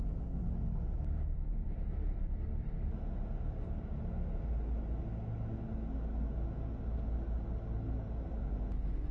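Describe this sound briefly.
Bus engine and road noise heard from inside the cabin: a steady low drone whose pitch shifts as the bus changes speed.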